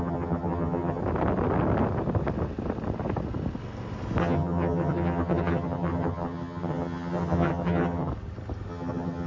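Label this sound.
wind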